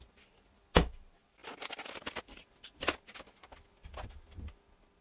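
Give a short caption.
Objects handled on a wooden floor.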